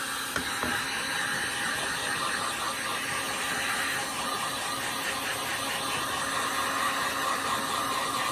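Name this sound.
heat gun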